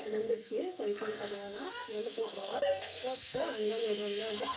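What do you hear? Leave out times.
Sliced onions frying and sizzling in oil in a pan while a spoon stirs them, scraping against the pan in repeated pitched strokes.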